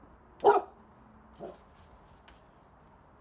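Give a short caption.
Dog barking in play: three short barks.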